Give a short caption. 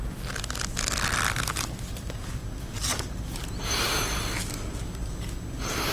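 Paper rustling from a paperback book being handled close up: a few short, soft bursts.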